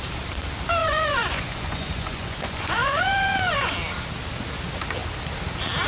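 Newborn kittens mewing: three thin, high cries, each rising and then falling in pitch, the middle one longest.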